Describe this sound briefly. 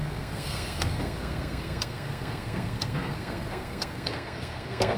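Wind-up alarm clock ticking steadily. A few louder knocks stand out among the ticks.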